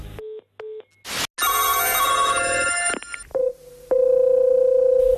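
Telephone line tones: about three short beeps at one pitch as the call is cut off, then a short burst of noise and a second or so of bright ringing, then a long steady ring tone as the next number rings.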